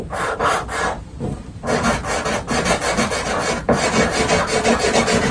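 Charcoal pencil scratching on drawing paper in quick short strokes, faint, with a brief break about one and a half seconds in.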